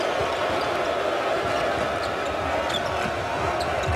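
Arena crowd noise with a basketball being dribbled on a hardwood court, and a few short squeaks of sneakers on the floor.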